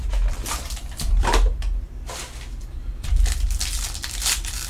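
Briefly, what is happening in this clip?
Foil wrapper of a Bowman Chrome trading-card pack crinkling and tearing as it is opened by hand, in an irregular run of crackles.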